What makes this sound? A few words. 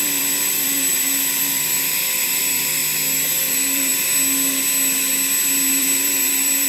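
drill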